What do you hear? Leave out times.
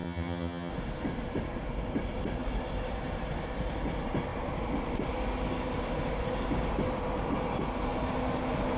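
East Coast InterCity 225 train of Mark 4 coaches running past, wheels clicking rhythmically over rail joints.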